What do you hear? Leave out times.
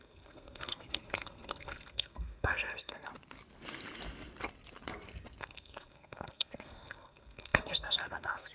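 Close-miked chewing of shrimp fried rice, with wet mouth noises and irregular bites. A metal fork digs into the rice in the pineapple shell.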